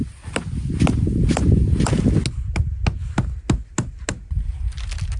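Tent stake being struck into stony ground: about six sharp knocks half a second apart, followed by a run of lighter, quicker clicks.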